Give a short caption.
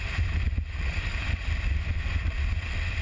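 Toyota Tacoma pickup driving at speed down a sandy dirt trail, recorded by a camera mounted outside on the truck: a loud, steady low rumble of wind on the microphone, engine and tyres.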